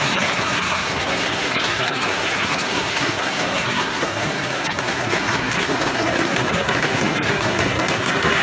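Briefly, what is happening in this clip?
O gauge model trains running round a layout, the wheels rumbling and clattering over the track.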